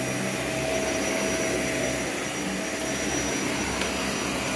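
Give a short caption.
Dyson vacuum cleaner running steadily over carpet, a continuous motor sound with a steady high whine and a few faint ticks scattered through.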